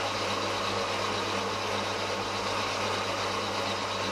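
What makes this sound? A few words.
bandsaw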